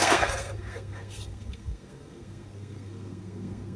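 Brief rustling handling noise at the start, then a faint, steady low hum of an electric fan motor running.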